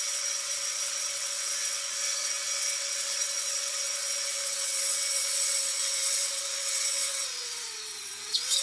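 Micromotor rotary carving tool running at a steady high pitch, a burr drilling through a vine with a light grinding hiss. Near the end the pitch sags as the burr bites, then comes back up as it goes right through, with a couple of sharp clicks.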